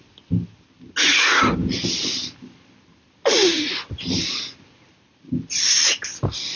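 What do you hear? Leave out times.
A man's hard, effortful breathing through a set of TRX suspension-strap chin-ups.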